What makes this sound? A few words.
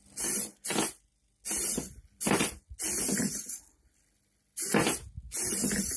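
servo motor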